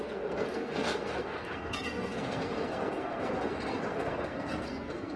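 DÜWAG GT6 articulated tram passing close by on a curve, its wheels rumbling and clattering over the rails, with a sharp metallic click about two seconds in. The noise eases off near the end as the tram goes by.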